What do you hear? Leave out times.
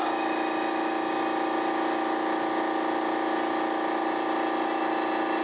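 A motor running steadily at constant speed, making an even, unchanging hum.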